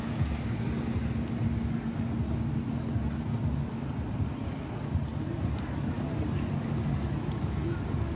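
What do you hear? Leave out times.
Busy city street ambience: road traffic running steadily, with a constant low hum and indistinct voices in the background.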